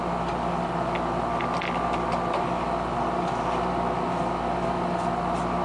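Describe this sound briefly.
A steady machine hum runs throughout, with a few sharp clicks and taps from tools being handled on the bench.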